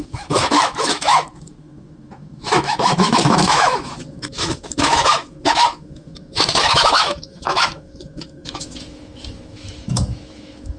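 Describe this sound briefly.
Kitchen cooking sounds: a wooden spoon scraping and clicking in a bowl as seasonings are mixed.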